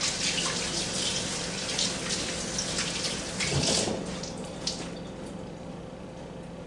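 Kitchen tap running and splashing over a halved butternut squash as it is rinsed in a stainless steel sink; the water stops about four and a half seconds in.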